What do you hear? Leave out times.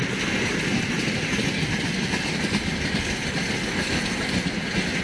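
Freight train of tank wagons and covered hopper wagons rolling past: a steady rumble of wheels on rail, with repeated clicks as the wheels cross rail joints.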